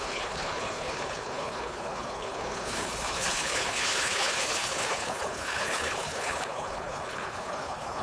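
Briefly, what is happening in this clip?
1950 Dodge Meadowbrook, a 103 hp single-barrel inline-six sedan, driving slowly past on wet pavement: tyres hissing through standing water over the engine's low running note.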